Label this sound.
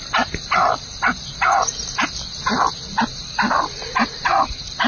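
francolin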